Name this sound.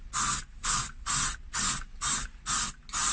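spray can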